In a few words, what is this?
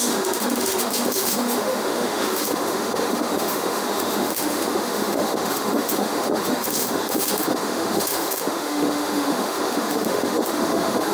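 landing gear parts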